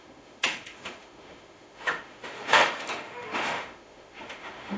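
Tomytec bus-system roadway sections and their plastic packaging being handled on a table: a series of sharp plastic clicks and knocks, the loudest about halfway through, with brief rattles between them.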